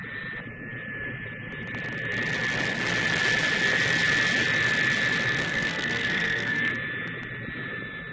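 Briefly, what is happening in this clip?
Heavy bomber taking off.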